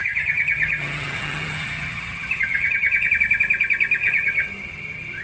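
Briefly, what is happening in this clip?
A caged songbird sings loud bursts of rapid, hammering repeated notes in 'ropel' style, with pauses between phrases.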